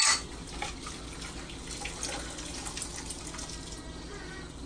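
A brief loud rush of noise at the very start, then faint clicks and rustles of bread and meat being handled on a cutting board.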